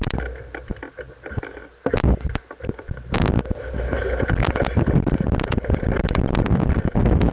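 Irregular knocks and rattles of a bicycle and its mounted camera jolting over a rough, overgrown trail, with a low wind rumble on the microphone. The knocking eases for a couple of seconds, then comes thick and fast again.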